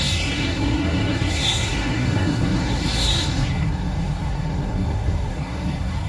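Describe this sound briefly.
CNC router at work.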